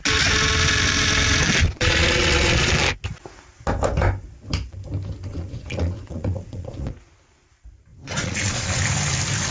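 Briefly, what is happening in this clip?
Knocks and clicks as the chrome trim plate and clear knob handle of a Moen tub/shower valve are fitted.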